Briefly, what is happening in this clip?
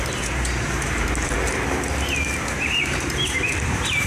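Outdoor street ambience: indistinct voices of people nearby over a steady low rumble.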